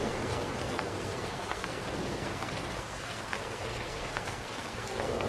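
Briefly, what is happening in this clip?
Steady rain with light traffic on wet roads.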